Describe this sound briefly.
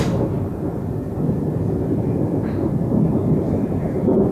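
Thunder rumbling continuously during a thunderstorm.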